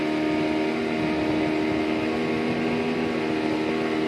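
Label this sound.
boat engine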